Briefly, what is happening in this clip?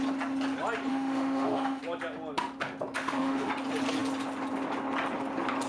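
Electric Badger mining machine running with a steady hum while its arm works against the rock.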